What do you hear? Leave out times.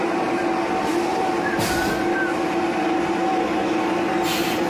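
XYZ 560HD CNC vertical machining centre roughing aluminium at high speed with WNT Circle Line DLC-coated end mills: a loud, steady cutting tone over spindle and machine noise.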